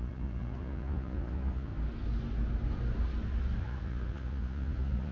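City road traffic: motor vehicles running and passing, a steady low rumble.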